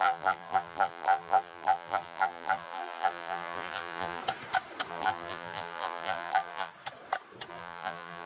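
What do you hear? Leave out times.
Cleaver chopping on a round wooden chopping board, mincing meat and chilies.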